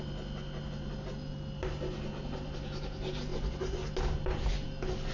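Chalk scratching and tapping on a chalkboard as a sentence is written, with a few sharper taps in the second half, over a steady low hum.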